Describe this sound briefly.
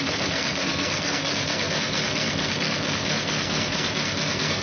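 Goodyear outsole stitching machine sewing a new leather sole to a shoe's welt.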